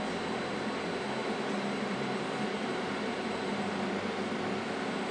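Steady mechanical hum of a Fanuc S-420iF industrial robot with its servo drives engaged and brakes released while the arm is jogged slowly by hand control.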